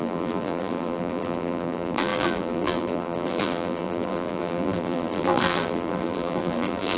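A CD and its plastic case being handled: a few light plastic clicks, then one sharp snap near the end, over a steady low hum.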